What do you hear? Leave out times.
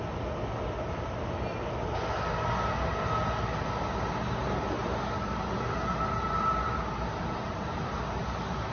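MTR M-Train metro car running at speed through a tunnel, heard from inside the passenger car: a steady rumble of wheels on track with a faint steady whine over it.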